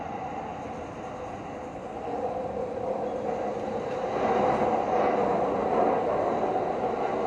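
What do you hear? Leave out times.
JR Saikyo Line electric commuter train running on the track, heard from inside the leading car: a steady rumble of wheels on rail.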